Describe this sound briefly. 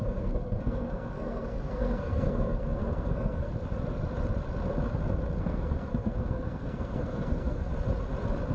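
Wind rushing over a bike-mounted camera's microphone at racing speed, over the steady rolling hum of a track bicycle's tyres and chain on the wooden velodrome boards.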